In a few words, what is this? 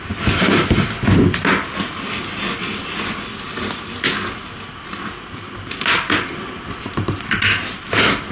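furniture handling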